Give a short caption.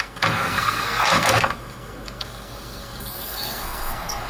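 The optical drive of an uncovered PANNDE PD6 disc player loading a Blu-ray disc.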